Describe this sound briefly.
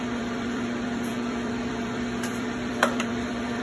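Electric potter's wheel motor running at a steady speed, a constant even hum.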